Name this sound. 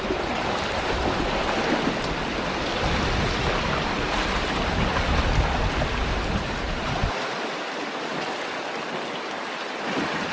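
ocean waves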